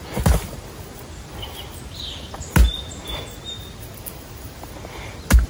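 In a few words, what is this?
stones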